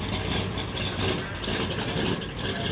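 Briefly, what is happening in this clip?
A car engine idling steadily under the general chatter of a crowd.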